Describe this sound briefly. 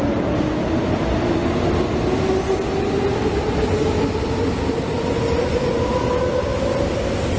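Electric trains running past close by.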